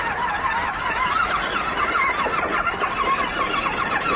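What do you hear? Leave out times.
Small electric motor and gearbox of an RC scale truck whining as it crawls over loose rocks, the pitch wobbling up and down quickly as the throttle and load change.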